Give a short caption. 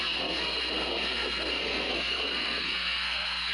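Steady static hiss and low hum of an open intercom line.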